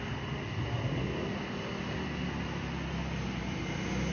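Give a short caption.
A steady low rumble and hum with a faint high whine, slowly getting a little louder.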